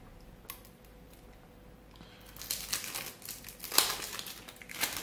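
Plastic wrapping crinkling and rustling in the hands, in several bursts over the last three seconds, as the wrapper is worked off a small deck of cards. A single faint click comes about half a second in.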